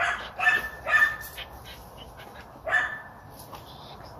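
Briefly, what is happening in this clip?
A dog barking in short, sharp barks.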